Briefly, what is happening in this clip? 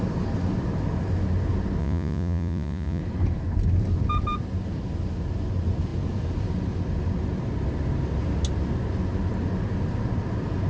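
Steady low rumble of a car's engine and tyres on wet asphalt, heard from inside the cabin while driving.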